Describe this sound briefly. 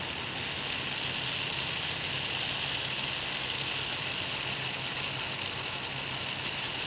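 Water tanker truck's engine idling steadily, with water from a gravity-fed overhead pipe rushing down through the top hatch into the tank.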